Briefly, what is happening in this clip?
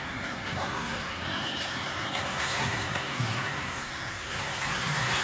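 Sounds of ice hockey play: a steady scraping hiss of skates on the ice under the rink's hum, with two sharp knocks from sticks, puck or boards.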